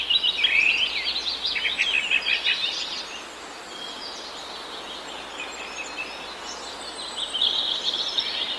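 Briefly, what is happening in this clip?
Small birds singing and chirping continuously in rapid high trills and repeated notes.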